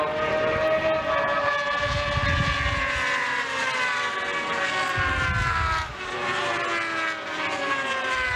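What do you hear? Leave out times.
600cc racing motorcycles at high revs passing one after another, each engine note falling in pitch as it goes by, in about five repeated sweeps.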